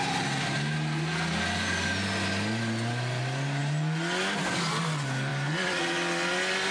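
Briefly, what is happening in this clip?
Drift car engine revving hard inside the cabin.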